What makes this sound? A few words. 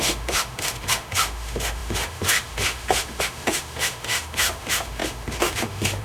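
ink pad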